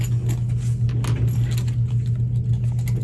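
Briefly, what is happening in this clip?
Pencil scratching on paper while a cardboard stencil is traced, with light rustles and taps of the paper and card. A steady low hum runs underneath.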